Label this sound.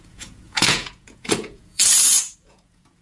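ink tin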